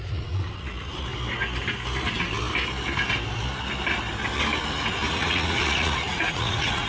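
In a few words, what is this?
tractor engine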